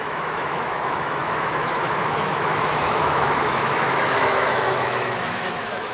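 A passing road vehicle: a steady rush of noise that swells to a peak about three and a half to four and a half seconds in and then fades away.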